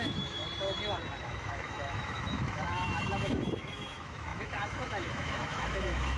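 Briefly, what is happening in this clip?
Road traffic and a vehicle's engine rumbling steadily under voices talking, heard from an open vehicle moving through city traffic.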